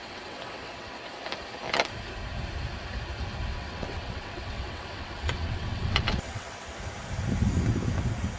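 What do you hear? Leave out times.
Handheld camcorder handling noise outdoors: scattered sharp clicks and knocks over a steady hiss.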